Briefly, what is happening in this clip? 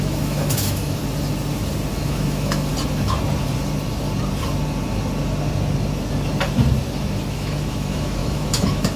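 A steady low machine hum with scattered knocks and clatters.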